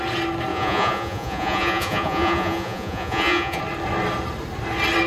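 A long metal ladle stirring and scraping inside a large aluminium cooking pot, a swish about every second or so, with the pot ringing in clear metallic tones that come and go. A steady low rumble runs underneath.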